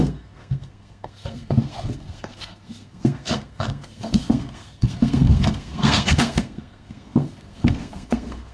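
Polystyrene foam packing and cardboard rubbing and scraping in bursts as a boxed DJ mixer is lifted out of its shipping carton, with a sharp knock about seven and a half seconds in.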